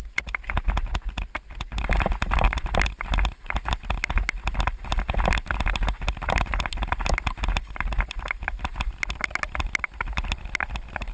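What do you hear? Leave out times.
Mountain bike rattling and clattering over a rough dirt singletrack on a descent: a dense, irregular run of knocks and jolts over a low rumble.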